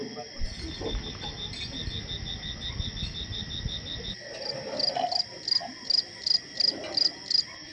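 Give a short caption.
Night insects, crickets among them, chirping.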